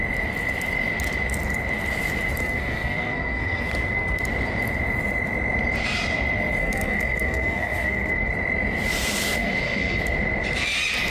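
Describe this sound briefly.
A cricket-like insect trilling on one steady high note, over faint outdoor background hiss. There are three brief rustles.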